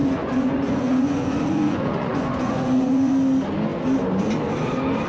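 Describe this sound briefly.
Drift car engine revving up and down hard, with tyres squealing and sliding through drift passes.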